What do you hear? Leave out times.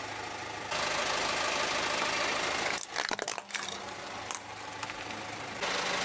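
Hard plastic toys cracking and snapping under a slowly rolling car tyre, in about six bursts of sharp cracks. Between the bursts the car's engine idles steadily.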